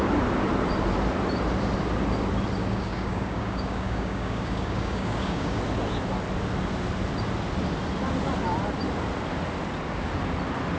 Jilin Rd., Taitung City - On the embankment
On the embankment, Traffic Sound, In the nearby fishing port, The weather is very hot
Zoom H2n MS +XY
Taitung County, Taitung City, 都蘭林場東部駕訓班